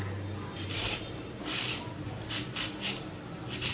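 Raw peeled beetroot being shredded on a plastic julienne grater into a bowl: a series of short scraping strokes, roughly one every half second, irregularly spaced.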